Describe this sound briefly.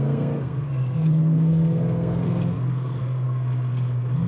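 1968 Dodge Charger's engine, heard from inside the cabin, pulling under acceleration through the manual gearbox.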